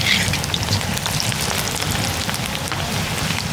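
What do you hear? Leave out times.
Battered radish-flower pakoras deep-frying in hot oil in a metal karahi: a steady sizzle.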